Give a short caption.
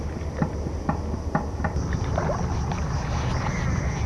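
Ryobi Varius DB300 baitcasting reel cranked on a retrieve.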